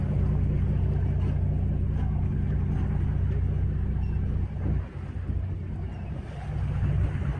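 Charter fishing boat's engine running steadily at sea, with wind and water noise; the engine hum eases a little about four and a half seconds in.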